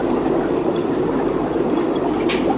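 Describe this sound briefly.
Aquarium aeration bubbling and water flowing, a steady dense rush that never changes.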